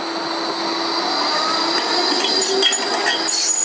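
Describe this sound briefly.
G:link light-rail tram passing close and rounding a curve.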